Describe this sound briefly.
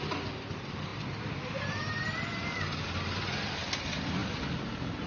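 Street traffic noise: a steady rumble of vehicle engines and road noise.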